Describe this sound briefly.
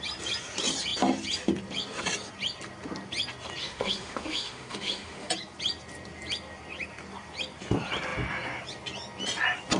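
Metal forks clinking and scraping on steel plates in irregular clicks, with the noises of two people eating instant noodles.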